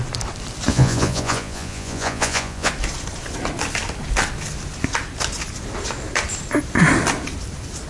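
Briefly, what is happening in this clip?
Tarot cards being shuffled by hand: a soft, irregular patter of card edges sliding and slapping together.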